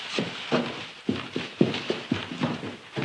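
Footsteps on a hard floor: a quick, uneven run of about three steps a second.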